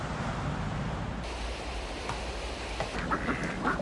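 Ducks quacking on open water: a run of short calls starts about two seconds in, over a steady background hiss.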